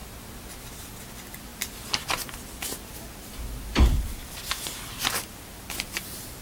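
Glossy catalog pages being turned by hand: paper rustling in several short swishes starting about one and a half seconds in, with a dull thump about four seconds in.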